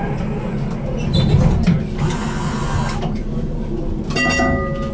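BN GTL8 tram running with a steady low rumble, a hiss about two seconds in, and a pitched tone that comes in just past four seconds and holds.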